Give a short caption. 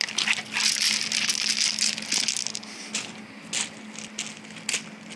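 Loose river rock crunching and clattering under the scrabbling paws of two dogs tugging on a rope toy.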